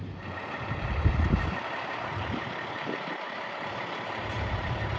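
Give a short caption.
Diesel semi tractors running as they pull out.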